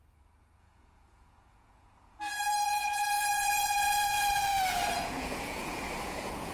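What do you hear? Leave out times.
Vande Bharat Express electric trainset passing at about 130 km/h. Its horn gives a short blast.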